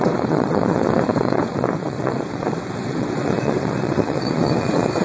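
Wind buffeting the microphone of a moving motor scooter, over the steady running of its small engine and the surrounding motorbike traffic.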